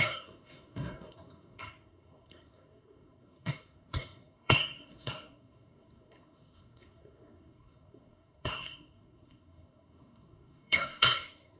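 Metal spoon clinking against ceramic bowls and plates: short, sharp separate clinks with a brief ring, coming in small groups with quiet stretches between.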